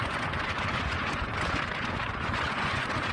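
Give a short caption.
Speedboat's outboard motor running steadily under way, with the hiss of water rushing past the hull.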